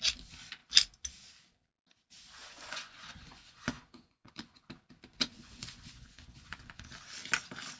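Small clicks and rubbing from handling a car central-locking actuator and its slotted metal bracket and pin, then the scrape and clatter of a screwdriver working on the actuator, with several sharp clicks among the scraping.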